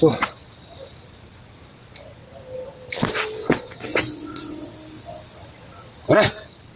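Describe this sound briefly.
A dog barks a few short times.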